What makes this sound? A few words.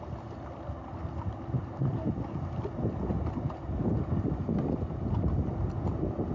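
wind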